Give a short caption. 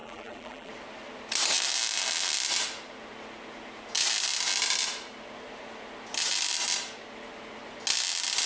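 Welder tack-welding steel motor-mount tubing.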